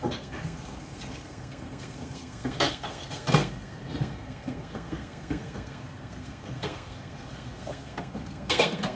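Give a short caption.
Soapy stainless-steel wok range being scrubbed.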